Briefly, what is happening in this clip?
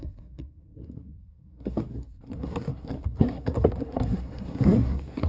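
Paper and cardboard packaging being handled: a stiff paper gift bag rustling and scraping against a cardboard box, with many small knocks.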